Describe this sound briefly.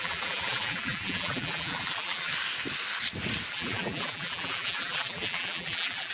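Forest fire burning: a loud, steady rushing hiss with dense crackling throughout and low rumbles that come and go.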